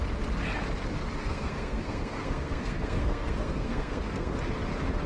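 Steady wind buffeting the microphone over a rumble of a mountain bike ridden over a dirt track. It cuts off abruptly near the end.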